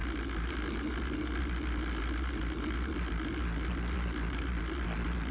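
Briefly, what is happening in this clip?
Wind rushing over the microphone of a bike-mounted camera on a fast road-bike descent, with a steady deep rumble from the rough road shaking the bike and camera mount.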